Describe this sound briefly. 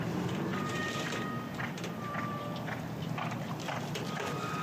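Hoofbeats of a reining horse loping on soft arena dirt.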